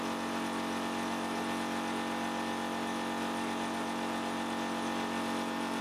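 New Warrior high-pressure air compressor running steadily under load while filling an air tank towards about 285 bar: a steady motor-and-pump hum over a broad hiss. The hiss grows brighter at the very end.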